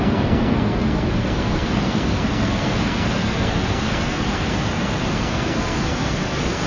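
Waterfall rushing: a loud, steady, even wash of water noise.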